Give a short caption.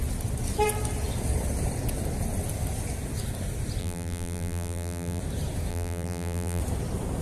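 Steady low rumble of outdoor street ambience.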